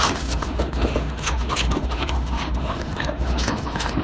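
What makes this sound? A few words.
dog chewing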